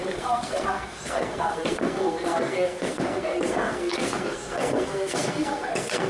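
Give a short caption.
Speech in the background.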